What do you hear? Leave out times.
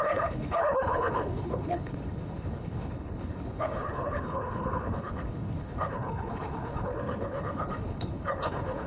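A dog whining.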